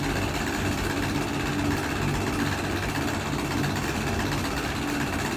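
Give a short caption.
Steady mechanical hum of a running motor, even throughout, over a constant hiss.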